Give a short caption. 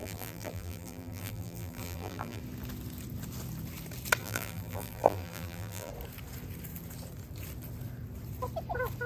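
Chickens clucking, a few short calls now and then, over a steady low hum.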